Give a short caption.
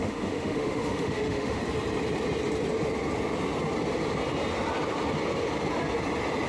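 Passenger coaches of an Indian Railways express train running past close by, a continuous rumble of wheels on rail.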